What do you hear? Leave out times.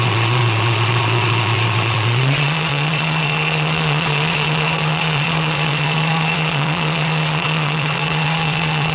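RC swamp buggy's 3900 kV inrunner brushless motor, geared 3.6:1 to a 9x9 propeller, running steadily with a loud humming whine.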